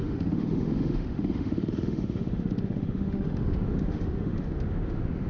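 Wind buffeting the camera microphone and tyre rumble from an electric kick scooter riding along a concrete road at about 25 km/h: a loud, steady, fluttering low rush with no engine note.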